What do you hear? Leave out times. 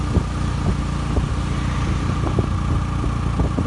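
A vehicle's engine running steadily as it drives through heavy rain on a wet road: a continuous low hum with a faint steady whine, and many small ticks and taps throughout.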